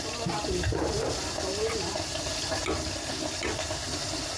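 A spoon stirring sliced koro bean pods into a pot of broth, with a few sharp clinks of the spoon against the metal pot over a steady hiss.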